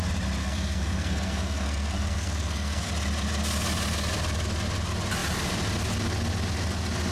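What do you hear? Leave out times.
CSX diesel-electric locomotive passing close by, its engine running in a steady deep rumble as the train of covered hoppers rolls past.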